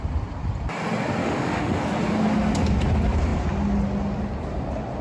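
Street ambience with road traffic noise. About a second in the background changes abruptly to a louder, rushing noise with a faint hum.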